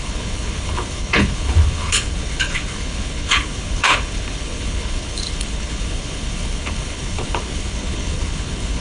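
Metal parts and hand tools on an Atlas lathe apron being handled: a few irregular light clicks and taps, the sharpest about four seconds in, then a couple of faint ticks near the end.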